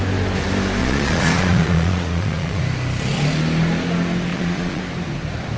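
A car engine running close by on the street, loudest about one and a half seconds in.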